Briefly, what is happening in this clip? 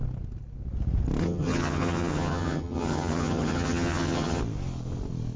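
2009 KTM 450 single-cylinder four-stroke dirt bike engine revving up and down while riding a rough dirt track.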